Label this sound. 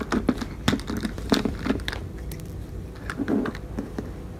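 cat paws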